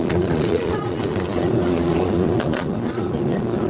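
Shop room noise: a steady hum over a rushing background, with scattered clicks and faint distant voices, cutting off abruptly near the end.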